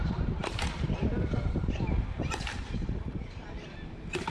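Sharp cracks of a cricket bat hitting a ball off a cone in a quick-fire pull-shot drill: three loud hits about two seconds apart, then a fainter knock near the end, over a low rumble.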